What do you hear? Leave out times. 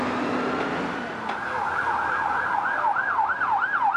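Emergency vehicle sirens.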